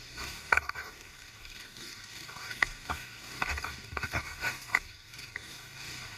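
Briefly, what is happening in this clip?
ATV engine running at trail speed, under repeated sharp knocks, rattles and scrapes as the quad jolts over ruts and rocks on a rough dirt trail.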